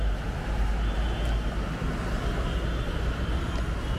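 Steady street background noise dominated by a constant low rumble of traffic.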